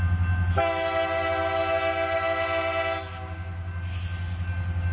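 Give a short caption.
CSX freight train's diesel locomotive air horn sounding the grade-crossing signal, long, long, short, long, in a chord of several notes. Under it the locomotives' diesel engines rumble steadily as the train rolls up and passes.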